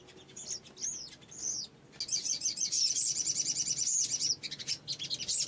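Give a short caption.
Caged sunbird (sogon) singing in long, fast runs of high-pitched chirps, twitters and rapid trills, with short pauses between the runs.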